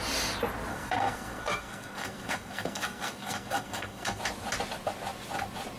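A screwdriver working at the small screws inside a transistor radio's metal chassis: two sharper knocks about half a second in, then a quick run of small metallic clicks, several a second.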